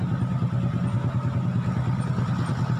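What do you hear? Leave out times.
Idling motorcycle engines in stopped traffic at a red light: a steady low engine hum with road noise.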